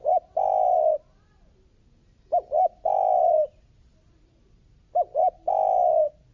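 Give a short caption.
Spotted dove cooing.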